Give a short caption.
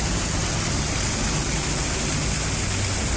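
Fountain water splashing steadily into a stone basin, an even rushing hiss, with a low hum of traffic beneath.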